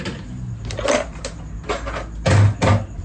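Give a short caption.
Gel nail polish bottles being put back into a clear plastic display rack: a string of irregular clicks and knocks, some in quick runs of several.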